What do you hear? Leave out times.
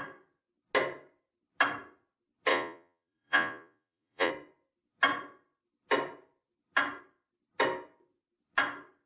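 Ticking of a comtoise (French longcase pendulum) clock, repeating evenly at 70 beats a minute. Each tick is a short sharp click that dies away quickly, with silence between.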